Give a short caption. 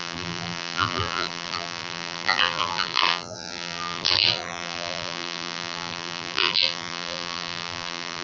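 Sharp clicks of a computer keyboard and mouse.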